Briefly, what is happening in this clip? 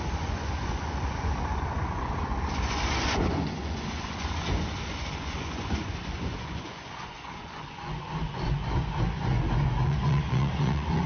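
Heavy diesel dump truck engines running.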